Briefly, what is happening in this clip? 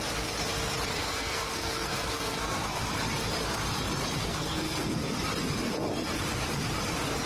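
Concrete reclaimer running: steady machinery noise from its drive and screw separator.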